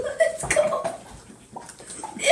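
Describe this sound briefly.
Two people laughing and giggling in short bursts.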